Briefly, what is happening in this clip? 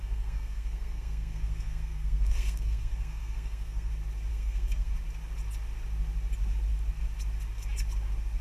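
Boat engine running steadily underway while trolling: a continuous low rumble.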